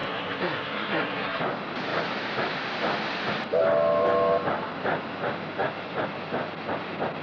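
NSWGR 38 class Pacific steam locomotive 3810 working slowly past. Its exhaust beats about three times a second over a steady hiss of steam. About three and a half seconds in, the whistle gives a short blast of several tones at once.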